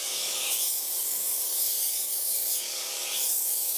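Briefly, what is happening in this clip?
Pressure washer feeding a wheeled undercarriage sprayer: a steady hiss of water jets blasting the underside of the car and the concrete, over a steady hum.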